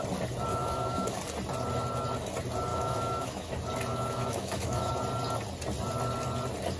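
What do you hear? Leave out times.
Electrolux LAC17 top-loading washing machine agitating the wash.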